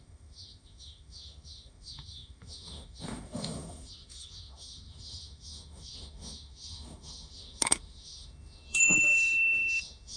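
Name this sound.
bird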